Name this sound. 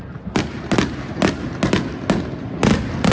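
fireworks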